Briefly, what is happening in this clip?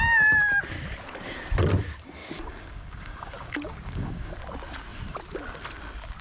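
Kayak paddling: paddle strokes dipping and splashing.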